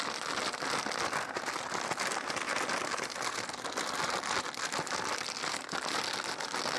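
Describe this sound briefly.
A one-gallon zip-top plastic bag of raw chicken wings being shaken hard, the plastic crinkling and rustling continuously with the wings tumbling inside. The wings are being coated in baking powder.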